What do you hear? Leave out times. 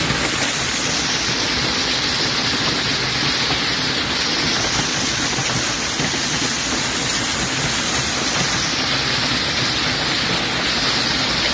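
Hailstorm: hailstones pelting the ground in a dense, steady hiss of impacts.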